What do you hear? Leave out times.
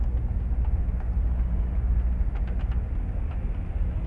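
A ship's engine rumbling steadily.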